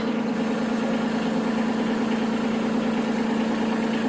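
Kubota B2301 compact tractor's three-cylinder diesel engine idling with a steady hum, with one sharp click just as it begins.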